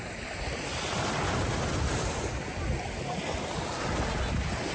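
Small waves breaking and washing up the sand at the water's edge, swelling louder about a second in, with wind rumbling on the microphone.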